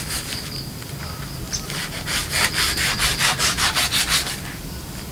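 Quick back-and-forth scraping strokes of a wooden rice paddle sawing at a black plastic plant polybag to split it open from the top. The strokes are sparse at first, then come fast, about five a second, until shortly before the end.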